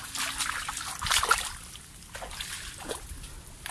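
Irregular splashing and trickling of shallow water and mud, in short uneven bursts that thin out after the first second and a half.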